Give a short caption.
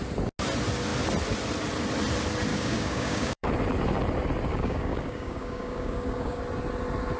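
Motorboat under way: a steady engine drone with wind buffeting the microphone and the rush of water from the wake.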